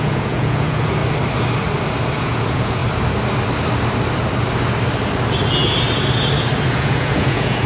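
Heavy rain falling steadily, an even hiss, with a low steady hum underneath.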